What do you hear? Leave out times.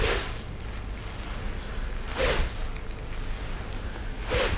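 Jetstick swing-speed training stick swung hard through half-backswing reps.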